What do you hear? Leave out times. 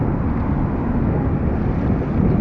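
Steady rumble of road and wind noise from a moving vehicle, with city street traffic around it.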